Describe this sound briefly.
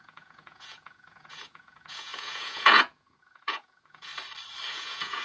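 Horn gramophone's soundbox being handled and its needle set down on a spinning 78 rpm record. Faint rubbing and scratching come first.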